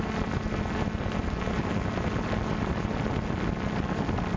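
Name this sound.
drone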